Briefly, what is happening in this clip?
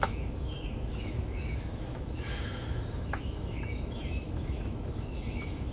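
Small birds chirping over a steady low rumble, with a few sharp clicks as parts are handled on the Stihl FS90R trimmer's engine housing.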